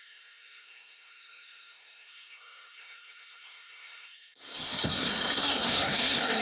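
Handheld belt sander porting a welded steel turbo manifold flange: the motor runs with a whine that wavers in pitch as the belt works the metal lightly. About four and a half seconds in, a much louder, harsh grinding noise abruptly takes over.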